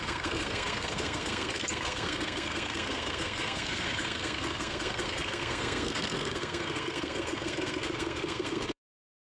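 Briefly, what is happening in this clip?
Husqvarna TE 300i two-stroke enduro motorcycle engine being ridden along a rocky trail, revving up and down with the throttle.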